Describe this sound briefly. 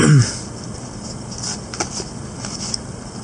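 Paper trading cards being handled and flipped through by hand, giving a few faint scattered ticks and rustles.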